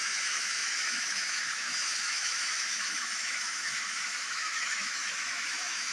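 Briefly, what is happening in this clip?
Battery-powered toy train running around a plastic track pulling a string of cars: a steady motor whir.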